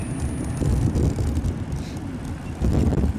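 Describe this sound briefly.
Wind rumbling on the microphone of a moving bicycle, with city street traffic underneath.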